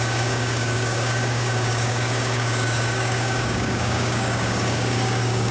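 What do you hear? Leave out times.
GM 5.7L V8 engine of a Baldor 67 kW natural-gas generator set running at a steady governed 1800 rpm, a low, even hum that never changes speed.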